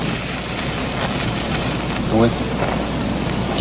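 Rough, steady outdoor noise of wind on the microphone over a low hum, with a brief voiced sound, like a short word or murmur, about two and a half seconds in.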